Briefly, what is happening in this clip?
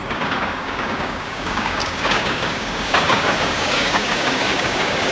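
Diesel freight train passing close by.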